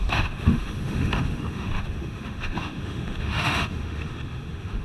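Sea surf washing against shoreline rocks, with wind rumbling on the microphone and a few short bursts of splash, the biggest about three and a half seconds in.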